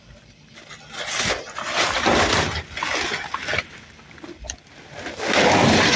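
Black plastic garbage bags and a flattened cardboard box rustling, crinkling and scraping as they are shifted around by hand. The rustling comes in several swells starting about half a second in, the loudest about five and a half seconds in.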